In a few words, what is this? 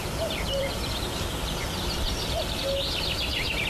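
bird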